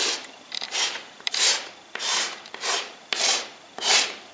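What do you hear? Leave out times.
A hard chalky lump scratching letters into a dusty bare floor, a stroke at a time.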